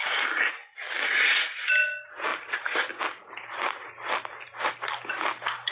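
Frozen block of crunchy berry ice being bitten and chewed: dense crunching, then a single bright ringing clink about two seconds in as the ice knocks against a glass bowl, then a run of quick, sharp crackling crunches.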